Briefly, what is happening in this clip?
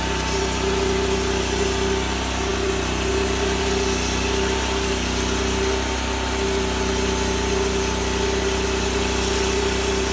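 Big Red XP bandsaw sawmill running steadily under load, its engine holding an even note while the band blade cuts lengthwise through an oak log.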